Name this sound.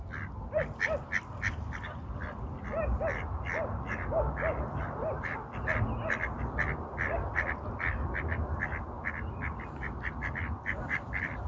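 duck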